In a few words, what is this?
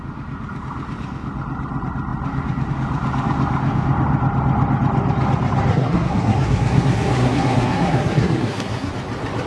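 train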